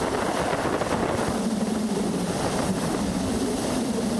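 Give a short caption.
Voyager 1 plasma wave instrument (PWS) wideband recording from inside Io's plasma torus, played back as sound: a dense, rushing hiss that swells and fades in uneven pulses.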